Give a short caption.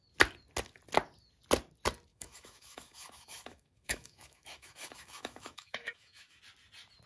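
A large knife chopping and cutting raw lamb ribs on a round metal tray.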